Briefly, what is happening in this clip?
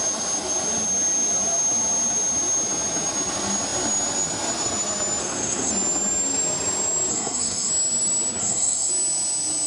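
JetJoe 1400 model jet turbine engine running, a steady roar with a thin high-pitched whine that climbs steadily in pitch as the turbine speeds up.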